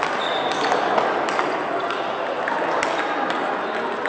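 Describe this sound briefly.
Table tennis balls clicking off bats and tables in a rally, sharp irregular taps, over the steady din of a sports hall full of other matches and chatter.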